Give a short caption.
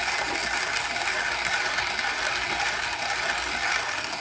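ROK Espresso hand grinder's conical burrs crushing coffee beans as its long lever arm is turned: a steady, dense crackling grind.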